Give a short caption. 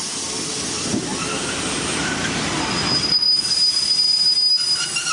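ČD Regionova diesel railcar rolling past close by on a curved track, with a steady rumble of wheels and running gear.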